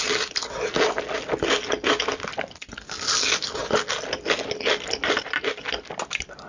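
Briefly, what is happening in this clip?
Close-miked eating sounds: crunchy bites into a crisp fried hash brown patty and the chewing that follows, with several louder crunches spread through.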